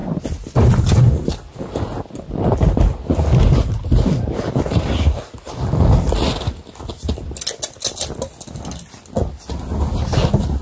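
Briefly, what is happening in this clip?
Split birch firewood logs being handled and stacked onto a sled load: irregular wooden knocks and scuffs as logs are set down against one another.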